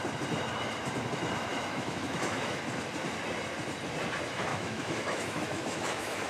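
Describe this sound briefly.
Grain hopper wagons of a freight train rolling past.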